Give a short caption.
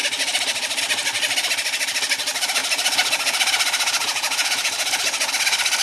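Old treadle fretsaw running, its fine blade cutting rapidly up and down through two layers of plywood taped together.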